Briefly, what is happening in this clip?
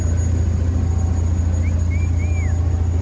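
Boat engine running steadily under way: a loud, even low drone, with the rush of water churning in the wake.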